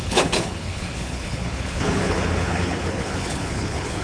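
A steady low rumble, with two short metallic clinks about half a second in as wheel nuts and a socket are handled at a truck's wheel hub.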